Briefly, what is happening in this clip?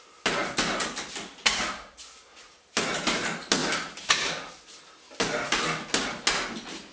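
Boxing gloves punching a hanging heavy bag in fast flurries of many hits.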